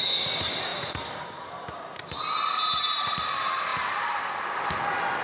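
A referee's whistle sounds once for about a second, and a volleyball is bounced several times on the hardwood gym floor. About two seconds in, players' voices call out for a couple of seconds.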